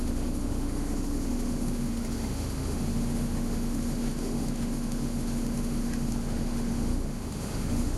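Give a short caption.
Volvo B7TL bus heard from inside the saloon while under way: the engine runs with the steady whine of its cooling fan, the 'hoover' sound these buses are known for.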